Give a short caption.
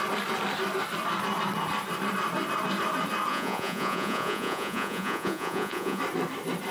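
Honda Shadow 125's small V-twin engine idling steadily through its dual chrome exhaust pipes, faint and even.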